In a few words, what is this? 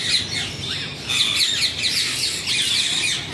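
parakeet flock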